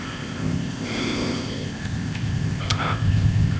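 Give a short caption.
Side-by-side UTV driving up a dirt trail.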